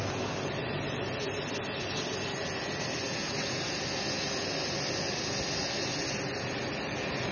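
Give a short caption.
Rico Italy RI-S6 pressure washer running steadily while its spray gun jets water, a steady hiss of spray over the machine's drone.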